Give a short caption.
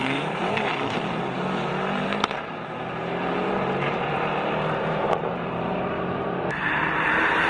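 Rally cars under hard acceleration, engines revving up and dropping back as they shift up through the gears, over and over, with cars passing close by.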